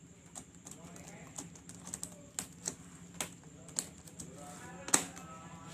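Laptop keyboard keys clicking irregularly as a hand presses along a freshly refitted Dell Inspiron N4050 keyboard to seat it in its frame, with one sharper click about five seconds in.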